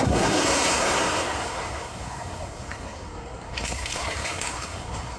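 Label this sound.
dog splashing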